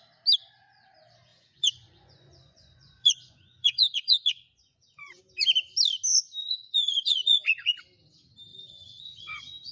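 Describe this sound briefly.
Oriental magpie-robin (kacer) singing in full voice: phrases of loud, sharp whistles and rapid chirping notes that swoop up and down, with short pauses between phrases.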